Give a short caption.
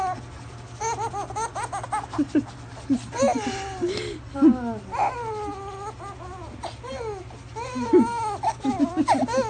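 Young baby laughing, with bouts of short, high-pitched squealing giggles that come and go throughout.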